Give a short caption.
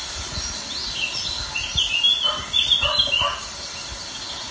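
Farmyard bird calls: small birds chirping throughout.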